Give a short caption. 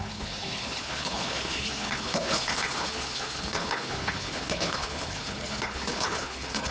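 Chopped guariroba (bitter palm heart) sizzling as it drops into hot oil in a stainless steel pot. It is being sautéed before water is added. A spoon scrapes and clinks repeatedly against the metal bowl as it pushes the palm in.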